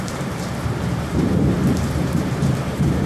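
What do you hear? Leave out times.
Steady rain falling.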